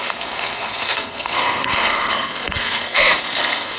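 Tissue paper rustling and crinkling softly as hands pull it out of a cardboard gift box, with a few faint clicks and a short, louder burst of noise about three seconds in.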